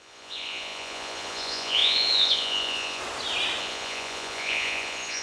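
Nature-ambience sound clip: several bird calls over a steady outdoor hiss, fading in at the start. About two seconds in, one call rises and falls and another slides down in pitch, and higher, shorter calls come near the end.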